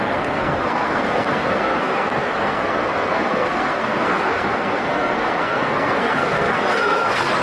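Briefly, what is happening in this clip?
River water rushing steadily.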